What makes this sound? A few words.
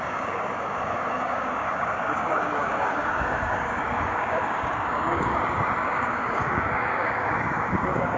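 excavator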